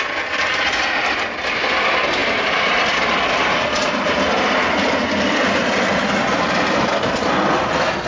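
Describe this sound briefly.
Ram 2500 pickup's engine running at low revs as it plows snow, with scattered clicks and knocks.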